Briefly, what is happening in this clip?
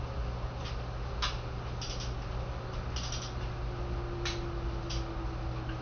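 Click-type torque wrench clicking off as the oil pan bolts of a 3.7L Jeep engine reach 11 ft-lb.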